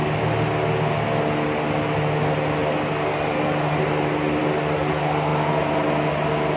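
Steady mechanical hum with a constant drone and hiss, unchanging throughout.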